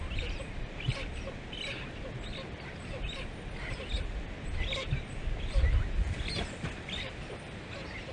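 Black stork chicks' short begging calls repeating about twice a second; the chicks have gone hungry for over a day and a half. In the middle come low thuds from the adult stork's wingbeats as it takes off from the nest.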